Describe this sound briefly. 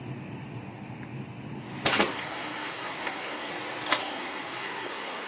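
Steady low mechanical hum like a fan running, broken by three sharp clicks spread across it.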